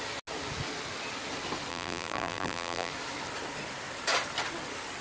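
Whole spices frying in hot oil in a pan: a steady sizzling hiss with a few sharp clicks, the loudest about two and four seconds in.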